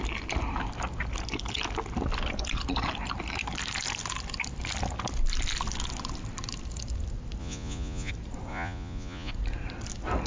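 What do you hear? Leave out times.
Eating sounds: spicy glass noodles from braised chicken being slurped and chewed.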